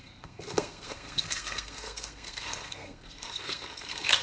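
A lemon half pressed and twisted by hand on a plastic citrus reamer, making faint wet squishing and rubbing, louder near the end. There is a light knock about a second in.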